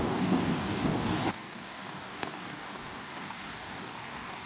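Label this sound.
rain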